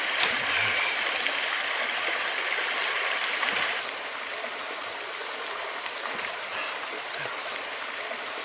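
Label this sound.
stream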